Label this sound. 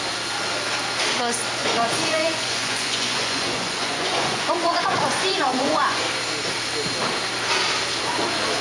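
workshop ambience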